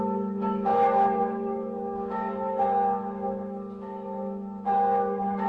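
A large, deep bell struck about three times, each stroke ringing on into the next over a steady low hum.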